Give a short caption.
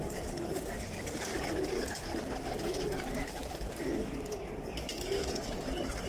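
Domestic tippler pigeons cooing in a loft, a low, irregular murmur of coos.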